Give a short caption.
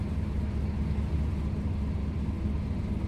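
Scania N230UD OmniCity bus's Scania DC9 five-cylinder diesel idling steadily while the bus stands still, heard from inside the passenger saloon.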